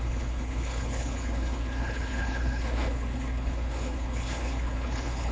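Steady low hum of a running ceiling fan, with a faint television soundtrack underneath.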